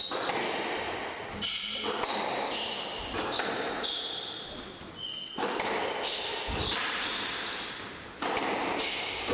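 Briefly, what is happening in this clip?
Squash rally.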